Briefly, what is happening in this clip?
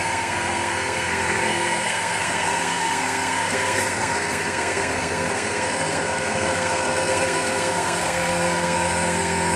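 Macpower Turn O' Mill 200 CNC turn-mill centre running a milling cycle, a driven end mill in a live-tool holder cutting a part held in the chuck, with coolant spraying. It gives a steady machine hum and hiss.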